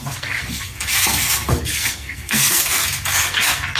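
Cardboard and foam packing material rustling and crunching as it is stepped on and handled, in two spells, the second longer, with a few light knocks.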